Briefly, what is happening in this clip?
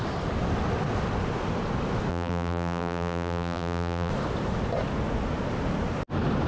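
Fast-flowing river rushing over rocks.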